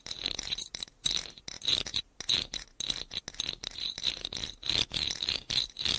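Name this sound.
scratching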